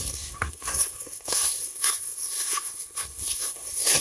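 Footsteps on dry leaves and dirt, an irregular series of soft steps, with rustle from the handheld phone.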